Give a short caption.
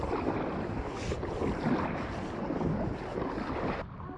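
Rustling and scraping of a handheld action camera rubbing against clothing and gear, with wind on the microphone.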